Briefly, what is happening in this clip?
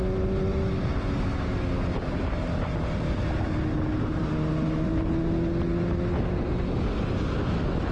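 Honda CBR1000RR's inline-four engine running at freeway cruising speed, about 100 km/h, with steady wind noise on the microphone.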